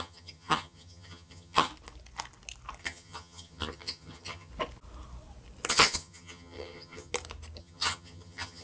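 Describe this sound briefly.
Close-miked eating of chocolate-coated ice cream KitKat bars: irregular crisp crunches as the coating and wafer are bitten, with wet chewing in between, over a faint steady low hum.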